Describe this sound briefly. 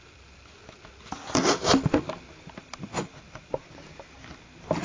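Handling noise: three short bursts of rustling and clicking.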